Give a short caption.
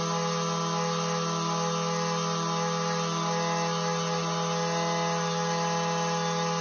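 Echo SRM-225 string trimmer's two-stroke engine idling steadily after a cold start.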